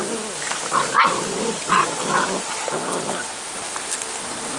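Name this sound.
puppy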